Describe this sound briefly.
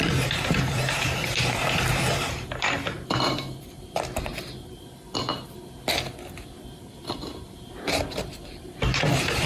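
Metal meat grinder crushing Oreo cookies in its feed screw.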